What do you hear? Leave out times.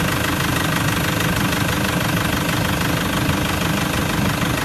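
Toyota Prado 150 engine idling steadily, heard from beneath the vehicle. It is running with the A750F five-speed automatic being cycled through the gears to warm the transmission oil toward about 40 °C for setting the oil level.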